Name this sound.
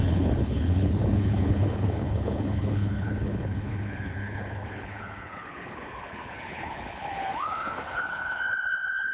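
siren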